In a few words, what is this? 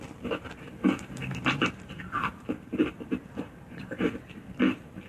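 slime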